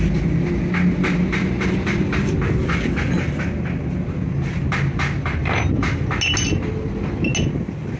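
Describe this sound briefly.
Steady low machinery hum under repeated metallic clinks and taps of steel parts and hand tools being handled.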